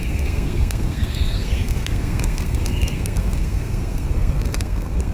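Evening outdoor ambience by a forest lake: a steady low rumble with a few sharp clicks and faint chirps, beginning to fade out at the very end.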